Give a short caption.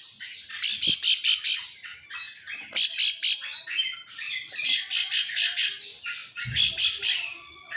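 Ciblek sawah (a prinia) calling.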